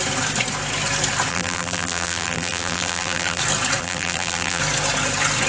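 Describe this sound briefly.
Water splashing and gushing steadily in a koi fry tank with bubbling aeration, over a steady low hum.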